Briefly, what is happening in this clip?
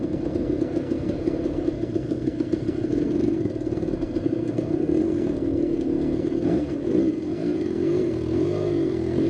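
2006 KTM 200 XC-W's two-stroke single-cylinder engine running as the bike is ridden along a trail, its pitch rising and falling continually with the throttle.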